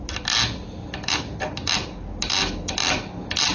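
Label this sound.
file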